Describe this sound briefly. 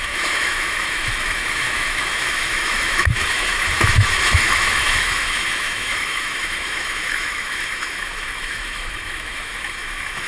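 Whitewater rapids rushing steadily around a kayak.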